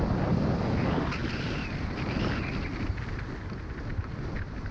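Wind rushing over the microphone of a skier's camera during a fast descent, with skis scraping over hard, wind-packed snow.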